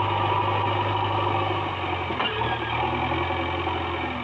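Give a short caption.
JCB 3DX backhoe loader's four-cylinder diesel engine running under working load, its drone swelling and easing as the machine manoeuvres with its front bucket on the soil, with a few faint knocks.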